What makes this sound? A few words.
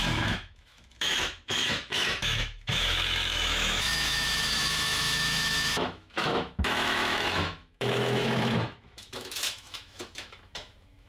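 cordless drill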